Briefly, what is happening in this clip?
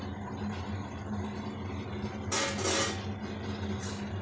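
A steady low machine hum throughout.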